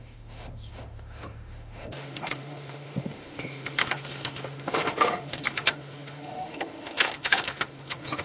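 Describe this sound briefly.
Hands handling the plastic front panel of a VW T4 van.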